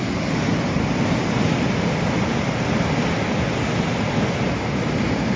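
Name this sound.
rushing water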